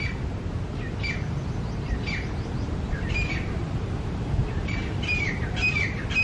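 Grey francolin giving its territorial call: a series of short, sharp, falling notes, about one a second at first, then coming faster and louder near the end.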